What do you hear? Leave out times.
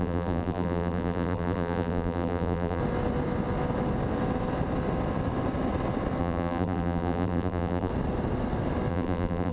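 Motorcycle engine running at a steady cruising speed, its pitch nearly constant, under a heavy rush of wind and road noise.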